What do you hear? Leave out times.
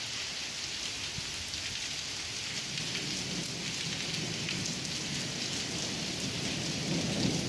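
Steady rain hissing on wet pavement.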